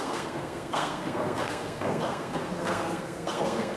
Palais des Archevêques
Captation : ZOOMh4n